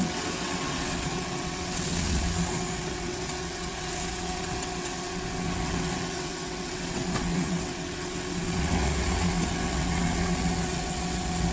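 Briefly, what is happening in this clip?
Engine of a caged Jeep CJ rock crawler running at low speed as it crawls over boulders, the revs swelling and easing in several long surges as the throttle is worked.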